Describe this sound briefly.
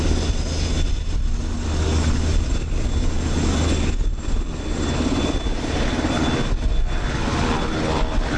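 F-15 fighter's twin jet engines running steadily, a high turbine whine over a broad rumbling roar.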